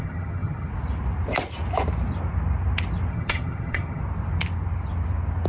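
Sharp cracks of golf clubs striking balls on a driving range, about seven scattered a second or so apart. The loudest comes about one and a half seconds in and the last just before the end, over a low steady background rumble.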